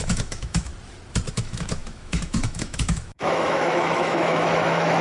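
A run of irregular clicks and knocks, then about three and a half seconds in a Cecotec personal blender starts and runs steadily with a low hum, blending a smoothie.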